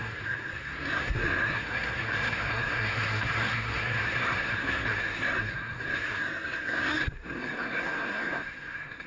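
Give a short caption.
Motocross bike engine revving up and falling back again and again as the rider accelerates, shifts and rolls off, heard from a helmet-mounted camera. A few sharp knocks cut through along the way.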